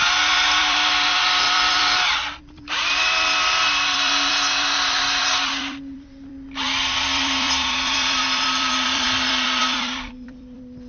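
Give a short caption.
Stihl battery-powered chainsaw making light, angled detailing cuts into a wooden log.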